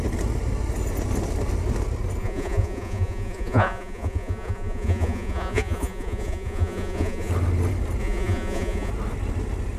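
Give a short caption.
Yamaha Ténéré 700's parallel-twin engine running at low revs as the motorcycle rolls down a rocky gravel track, its low note swelling and easing off several times.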